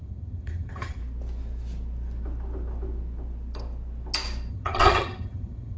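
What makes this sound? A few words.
lathe gear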